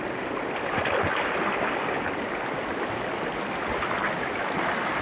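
Steady rush of stream water, with a brief louder splash about half a second in from people wading in the shallow water.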